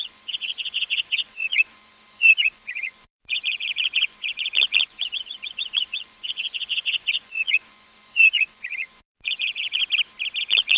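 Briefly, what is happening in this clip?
Small birds chirping and trilling rapidly in a looped birdsong track.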